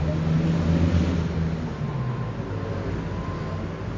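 Street traffic: a vehicle engine running close by gives a steady low hum, louder in the first couple of seconds and then easing, under the general noise of a busy street.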